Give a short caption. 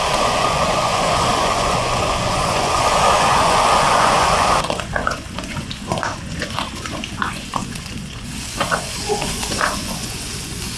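Bacon strips frying in a hot nonstick pan.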